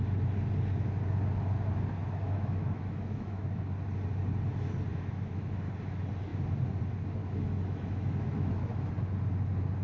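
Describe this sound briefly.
Steady road and engine noise of a car driving along, heard from inside the cabin, with a constant low drone.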